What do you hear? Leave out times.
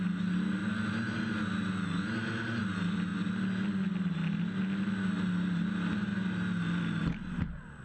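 FPV quadcopter's electric motors and propellers running: a steady buzzing whine that wavers up and down in pitch as the throttle changes.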